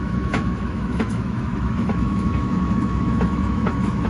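Eggplant omelette frying in oil in a nonstick pan: sharp pops every half second or so over a steady low rumble and a thin steady whine.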